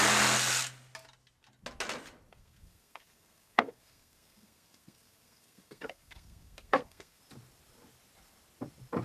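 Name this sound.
pipe fittings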